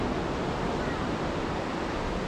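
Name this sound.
ocean waves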